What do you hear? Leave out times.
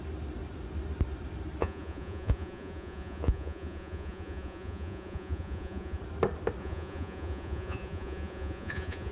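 A metal spoon clinking and tapping against a glass jar and glass bowl as flour is scooped into the sourdough starter.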